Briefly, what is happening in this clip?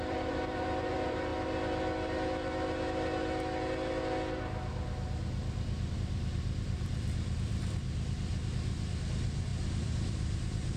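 CSX GE ES44AH diesel locomotive approaching, its low engine sound growing steadily louder.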